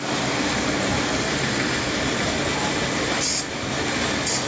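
Small belt-driven electric brass-cutting machine running with a steady drone and hum, joined twice in the second half by short, high hissing bursts as the tool cuts into the brass.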